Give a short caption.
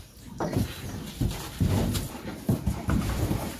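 Dairy cows moving and feeding in a shed: irregular knocks and rustling.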